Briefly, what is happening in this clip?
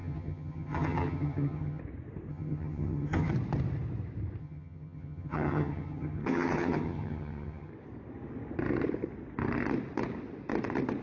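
Aerial firework shells bursting in quick, irregular succession.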